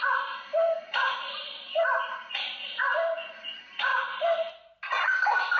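Recorded bird call played loud through horn loudspeakers driven by a 263B amplifier: a short call repeating about once a second, changing to denser, busier calling about four and a half seconds in.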